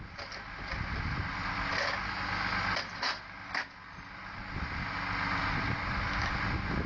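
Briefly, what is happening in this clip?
Volvo timber lorry's diesel engine running under load while its truck-mounted Loglift crane works, with repeated knocks and clatters of pulpwood logs as the grapple grips and lifts them from the stack.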